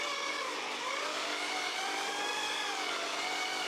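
Electric drill running under load, turning a long screw-tipped auger bit through a Douglas fir beam. The motor's whine sags and rises in pitch as the bit bites and pulls itself in, going in smoothly.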